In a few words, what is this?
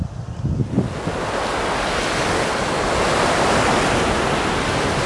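rushing noise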